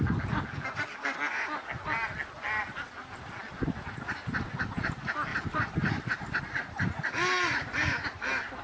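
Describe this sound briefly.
A large flock of domestic ducks quacking continuously, many calls overlapping into a constant chatter.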